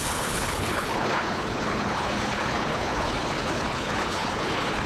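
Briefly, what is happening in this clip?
Industrial scrap-metal shredder running: a steady, loud, dense clatter and grinding of metal as scrap goes through the machine.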